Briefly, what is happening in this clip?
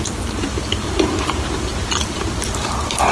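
Close-up eating sounds: a person chewing a mouthful of instant noodles and fried tofu, with small wet mouth clicks.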